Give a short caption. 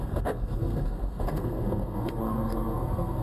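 Car driving, heard from inside the vehicle as on a dash-cam: a steady low engine and road rumble.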